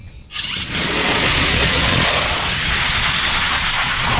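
Hot Wheels diecast cars released from the starting gate with a sudden snap about half a second in, then racing down orange plastic track: a loud, steady rush of small wheels rolling on plastic.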